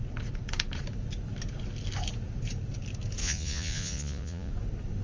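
A bunch of keys on a key ring jangling and clinking as they are handled, in scattered short clinks that are busiest about three and a half seconds in.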